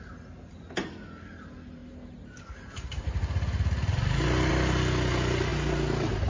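Motor scooter's small engine idling low, then revving up about two and a half seconds in and running loud and steady as the scooter pulls away, easing off near the end. A sharp click about half a second in.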